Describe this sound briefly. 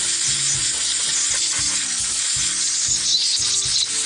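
Compressed air from a shop air hose hissing loudly in two long blasts.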